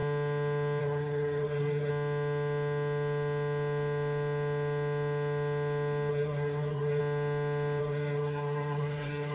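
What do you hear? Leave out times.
Sound installation's loud, steady drone of many held tones over a strong low hum, unchanging in pitch.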